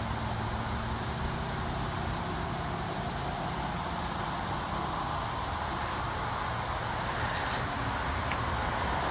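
Outdoor ambience: insects droning steadily at a high pitch over a low, uneven rumble, with no distinct events.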